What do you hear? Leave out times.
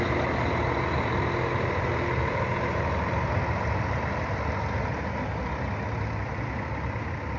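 Diesel engine of a double-decker coach pulling away and driving off, a steady hum that slowly fades as it goes.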